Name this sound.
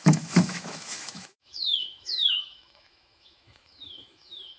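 bird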